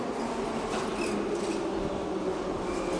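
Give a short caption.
Metro train pulling into an underground station, its cars rolling past along the platform: a steady rumble of wheels and running gear with a faint low hum and a few light clicks.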